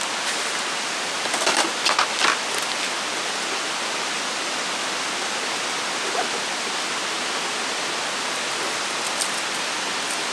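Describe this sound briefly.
Steady rush of flowing water from a mountain stream.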